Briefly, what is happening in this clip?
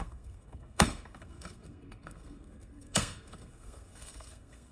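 Plastic clips of an RTR hood vent's back plate popping free as it is pried apart by hand.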